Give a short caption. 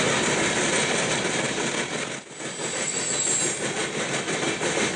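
Freight train of covered hopper cars rolling past close by, steel wheels clattering steadily over the rail joints, with a thin high wheel squeal at times.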